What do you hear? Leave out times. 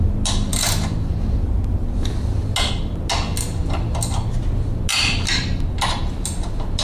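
Socket ratchet and extension working the cylinder head bolts of an Ingersoll garden tractor's twin-cylinder engine.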